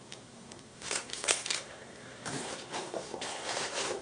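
Plastic bait packaging rustling and crinkling as zip-top bags of soft-plastic lures are handled, in irregular bursts with a few sharp clicks starting about a second in.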